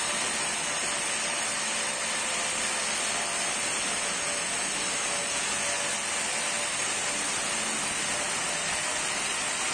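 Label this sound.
angle grinder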